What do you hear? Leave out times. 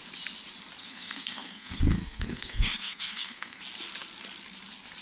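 Niltava nestlings begging with many thin, very high chirps in quick succession. A few dull low thumps come in between.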